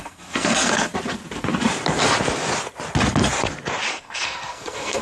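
Handling noise from the recording phone being picked up and propped up: rustling and scraping on the microphone, with two louder bumps, one just under a second in and one a little past three seconds.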